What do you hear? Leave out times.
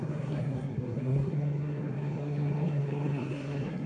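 Steady low rumble in the background, even throughout.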